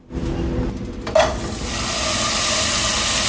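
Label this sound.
frying patty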